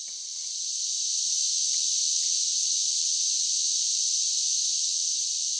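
A steady high-pitched hiss or insect-like drone that swells about half a second in and then holds level.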